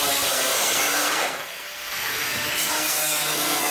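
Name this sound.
angle grinder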